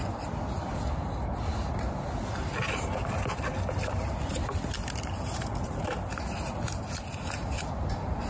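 Cardboard burning in a stainless steel biomass camping stove: scattered sharp crackles and pops, loudest about three to six seconds in, over a steady low rush.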